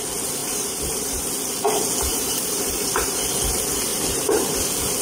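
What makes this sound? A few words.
frying pan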